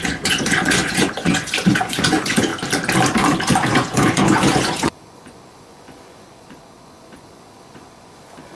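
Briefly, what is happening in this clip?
Water splashing and sloshing as a hand scrubs out a paint jar in a basin of water.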